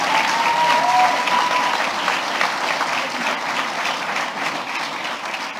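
Audience applauding, the clapping slowly dying away over the last few seconds.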